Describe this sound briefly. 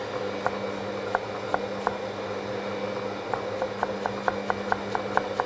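An electric mixer runs with a steady motor hum, creaming room-temperature vegan butter until fluffy.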